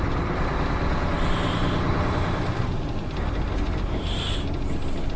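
A truck's engine running with a steady low rumble and road or idle noise, with a few short high-pitched sounds over it.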